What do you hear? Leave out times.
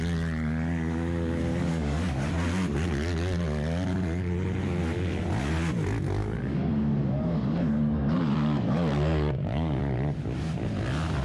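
Racing ATV (quad) engines revving up and down as they climb a steep dirt hill.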